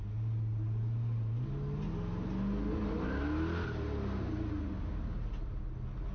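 Small-block Chevy V8 in a 1966 Chevy C10 pickup, running on a newly fitted Edelbrock AVS2 650 cfm carburetor, heard from inside the cab while driving. The engine holds a steady note, then about two seconds in it speeds up under acceleration, its pitch climbing for about two seconds before dropping back to a steady cruise.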